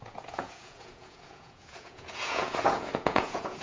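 A few faint taps, then from about two seconds in, paper rustling with small crackles as a page of a picture book is turned.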